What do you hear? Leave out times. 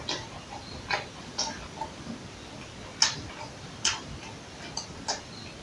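Eating sounds from rice eaten by hand off a banana leaf.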